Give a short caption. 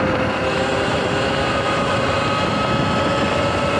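Sur-Ron electric dirt bike cruising.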